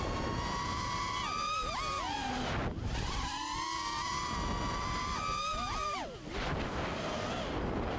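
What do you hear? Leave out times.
The brushless motors of a 5-inch FPV racing quadcopter (Lumenier RX2206 2350Kv motors spinning HQ 5040 triblade props) whine as it flies, the pitch sliding up and down with throttle. The whine dips briefly several times where the throttle is chopped for rolls and flips, over a rush of air on the onboard microphone.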